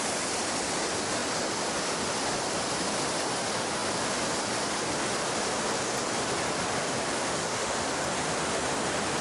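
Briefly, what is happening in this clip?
Mountain stream rushing down small cascades over rocks in a gorge: a steady, unbroken rush of water.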